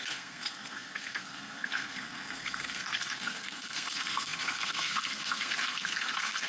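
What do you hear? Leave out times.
Whole dorado fish deep-frying in a pan of hot oil, the oil sizzling and crackling steadily.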